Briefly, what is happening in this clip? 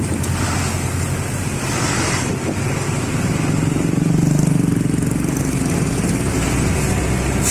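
Engine and road noise of a moving vehicle heard from on board, a steady loud rumble whose low hum shifts a little in pitch as it drives.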